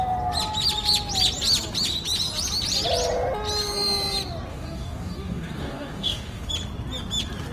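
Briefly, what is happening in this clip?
Outdoor birdsong: small birds chirping over and over.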